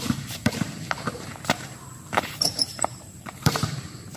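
Basketball bouncing on a concrete court: sharp bounces about every half second for the first two seconds, then a pause and one louder hit about three and a half seconds in.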